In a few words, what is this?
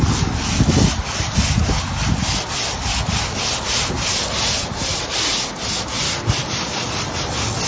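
scrub brush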